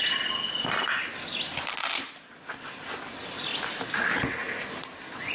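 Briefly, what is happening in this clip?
Outdoor ambience: birds singing in repeated runs of quick falling notes over a steady high insect drone, with a few sharp clicks scattered through.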